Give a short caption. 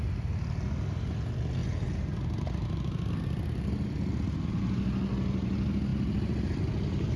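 A procession of many motorcycles riding slowly past, their engines running in one continuous, unbroken mix of low engine sound.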